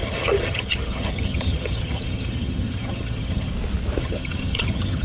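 Low rumble of handling noise on a chest-mounted action camera, with a few isolated sharp clicks: one about half a second in and two near the end, a second apart.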